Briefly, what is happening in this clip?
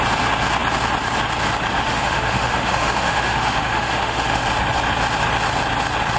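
Heavy diesel engines of a dump truck and an asphalt paver running steadily at close range while the raised dump box unloads into the paver, with a steady mid-pitched whine over the low engine drone.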